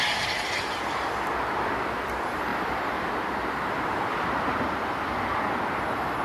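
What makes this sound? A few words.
steam locomotive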